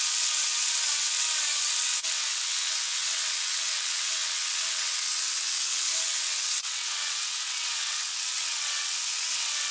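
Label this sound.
angle grinder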